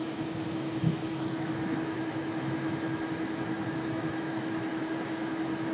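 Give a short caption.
Steady cockpit noise of a Cessna Citation Excel taxiing: the even whir of its idling Pratt & Whitney Canada PW545 turbofans and cabin air, with a constant low hum.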